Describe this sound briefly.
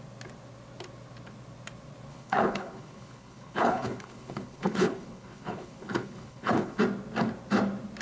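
Saw blade drawn back and forth by hand against wood with the saw's motor off, making irregular rasping scrapes.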